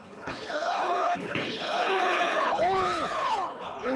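Excited shouts and drawn-out exclamations from people watching an MMA fight, with a few short thuds mixed in.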